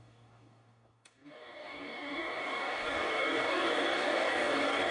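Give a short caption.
A few light clicks and knocks as the work is handled at the chuck.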